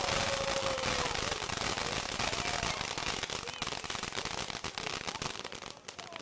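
Ground fountain fireworks spraying sparks with a dense crackling hiss, full of sharp pops, slowly thinning out and dropping quieter near the end.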